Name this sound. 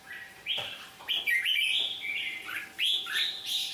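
bulbul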